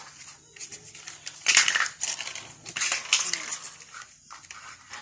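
Small plastic toys and building blocks clattering and scraping on a concrete floor as they are handled and pushed about, in a few irregular bursts, loudest about two and three seconds in.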